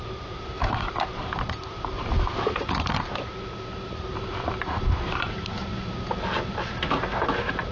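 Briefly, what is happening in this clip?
Scattered clicks and knocks of a plastic towing-mirror housing and its wiring connectors being handled.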